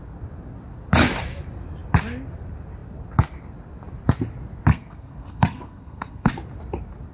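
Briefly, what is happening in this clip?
Basketball dribbled on a hard court.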